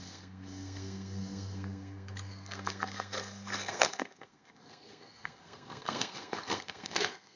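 Green masking tape wrapped over an aluminium cylinder head's ports crinkling and crackling as the head is gripped and turned. A low steady hum runs under the first half and stops about halfway through.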